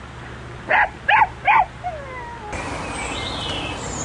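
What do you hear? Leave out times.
Pomeranian dog giving short, high yips: two.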